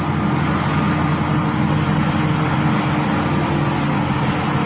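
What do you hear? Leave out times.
Shantui SD16 crawler bulldozer's diesel engine working under load as it pushes a heap of wet mud, a steady hum that grows gradually louder as the machine draws near.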